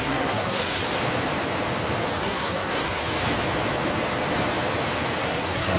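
Paper-rewinding machinery running: a steady, even mechanical noise with a faint constant hum.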